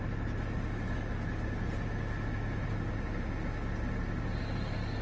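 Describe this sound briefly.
Steady static hiss from a Galaxy DX 47HP CB radio on receive, raised by interference from a USB phone charger just plugged into the truck's power port, over a steady low hum.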